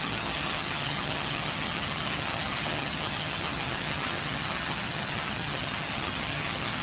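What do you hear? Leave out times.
Steady splashing and rushing of churning water from a boiling hot spring surging in its pool, together with river rapids running alongside.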